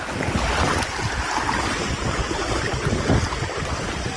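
Lake water sloshing as people wade through it, with wind buffeting the microphone.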